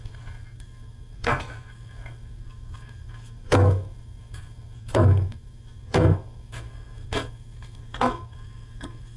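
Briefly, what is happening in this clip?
A hand-held metal bar striking and jabbing broken concrete and tile rubble, giving sharp knocks and clinks.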